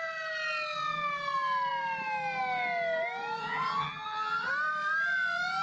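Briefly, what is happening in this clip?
Fire engine siren wailing, its pitch rising quickly and falling slowly over and over, growing much louder as the truck approaches.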